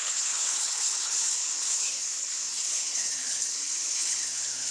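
DeWalt abrasive chop saw running at speed with a high steady whine, its cutoff wheel grinding through thick-walled steel gas pipe. The motor's pitch sags briefly as the wheel bites, about two seconds in and again around three to four seconds.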